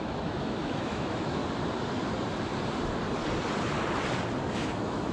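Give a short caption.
Ocean surf washing onto a beach, with wind buffeting the microphone.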